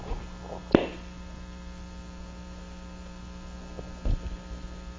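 Steady electrical hum from a handheld microphone's sound system, with one sharp click about a second in and a faint low bump near the end.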